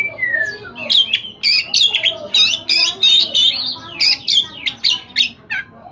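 Oriental magpie-robin singing: a clear, drawn-out whistle first, then a fast string of loud, sharp, varied notes for about five seconds, quieter near the end.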